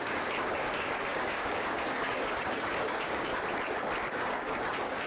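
Audience applauding: a steady round of hand clapping from a roomful of people.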